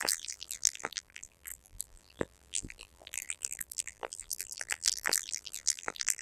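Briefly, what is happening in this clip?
Cat chewing a chunk of raw meat close to the microphone: many quick, irregular clicks of bites and mouth sounds.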